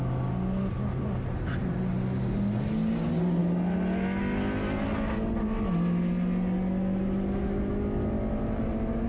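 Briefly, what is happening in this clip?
Car engine heard from inside the cabin while driving on the highway.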